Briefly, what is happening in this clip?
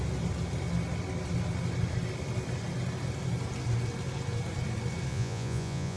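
Steady low rumble with a faint high tone over it, with no sharp sounds.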